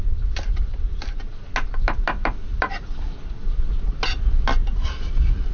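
Heavy kitchen knife chopping green onion and shallots on a thick wooden chopping block: a run of sharp knocks, quickest about one and a half seconds in, then a few spaced strikes.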